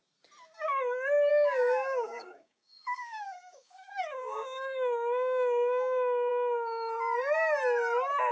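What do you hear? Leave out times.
Siberian huskies howling in long, wavering phrases with short breaks between them, the voices overlapping at times; the howling is set off by a car alarm.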